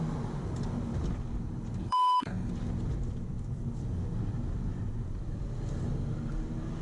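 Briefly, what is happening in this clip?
Audi A3 1.4 TFSI four-cylinder turbo petrol engine heard from inside the cabin on the move, its pitch climbing several times as the car accelerates.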